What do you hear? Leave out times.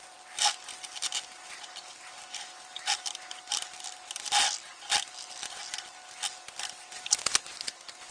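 Paint brush working thickened silicone rubber over a mould: faint, irregular scraping and dabbing strokes, some louder than others.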